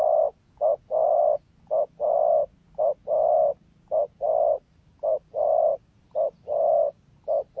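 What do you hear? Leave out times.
Spotted dove cooing.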